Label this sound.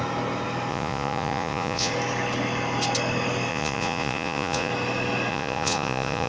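tractor engine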